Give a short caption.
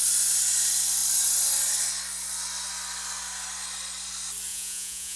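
Marble being worked with power tools: a loud, high grinding noise that changes abruptly several times.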